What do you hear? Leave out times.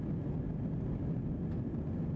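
Airbus A320's jet engines at takeoff thrust, heard inside the cabin over the wing: a loud, steady roar with a faint steady whine above it, through the takeoff roll and into the climb after liftoff.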